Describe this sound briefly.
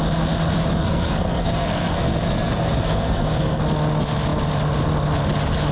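Archive Motor AM60 125cc motorcycle engine running at steady revs with a buzzy note, heard over wind rush on the microphone.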